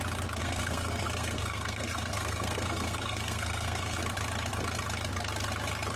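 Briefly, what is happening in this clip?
Farmall 300 tractor engine working while pulling a disc harrow.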